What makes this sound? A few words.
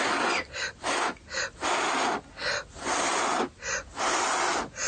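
blowing breath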